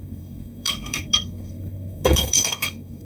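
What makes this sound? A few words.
spoon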